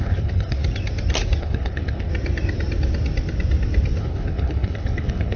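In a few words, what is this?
slingshot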